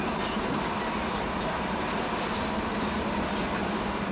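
Tram running steadily along street track, heard from inside the car near the front, with a few faint clicks from the wheels and track.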